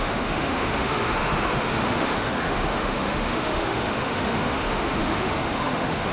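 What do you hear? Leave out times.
Double-decker buses running and moving off through a bus station: steady engine and traffic noise.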